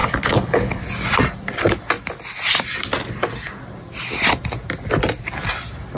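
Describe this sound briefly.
Pokémon trading cards being flipped through and slid over one another by hand: quiet rubbing with irregular small clicks and slaps of card on card.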